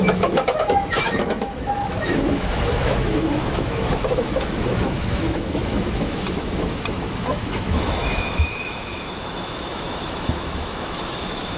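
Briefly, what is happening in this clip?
BR Standard Class 2MT 2-6-0 steam locomotive 78022 running slowly past.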